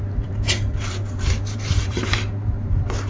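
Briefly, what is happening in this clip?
A metal cake server scraping against the baking tin base and through the crust of a rhubarb cake, about seven short rasping scrapes, over a steady low hum.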